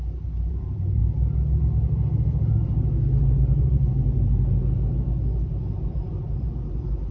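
A low rumble that swells about a second in and slowly fades away toward the end.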